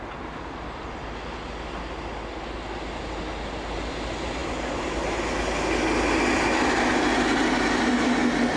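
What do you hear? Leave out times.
A Class 43 HST diesel test train, the yellow New Measurement Train, passing at speed.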